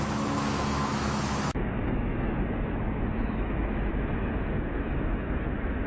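Road traffic with tractor-trailers passing close by: a loud, steady rumble with an engine-like hum. About one and a half seconds in it switches abruptly to a duller, more muffled rumble.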